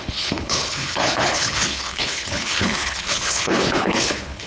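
Paper shopping bag rustling and crinkling in short irregular bursts as a cat shifts around inside it.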